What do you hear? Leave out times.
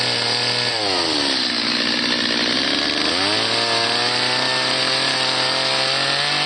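Two-stroke Stihl chainsaw cutting into a sassafras stump while carving it. The engine runs hard.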